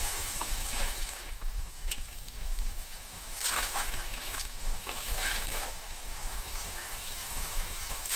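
Wind rumbling on the microphone, with splashes of water as a makeshift rake on a rope is hauled in through the shallows; the loudest splash comes near the end as the rake breaks the surface.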